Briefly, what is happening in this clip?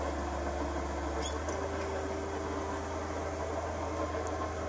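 Forklift running with a steady low mechanical hum.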